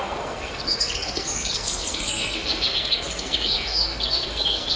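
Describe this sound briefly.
Songbirds singing around a forest lake: several overlapping high chirps and trills throughout.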